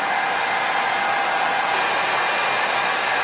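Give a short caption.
Heat gun running steadily, a constant rush of blown air with a faint steady whine from its fan.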